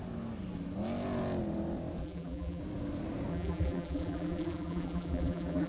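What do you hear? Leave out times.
A pack of winged sprint cars racing on a dirt oval, many engines running hard at once, their pitch rising and falling as the cars go round.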